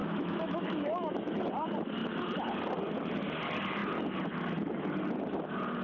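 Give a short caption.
Pit bike's small engine running at a steady speed.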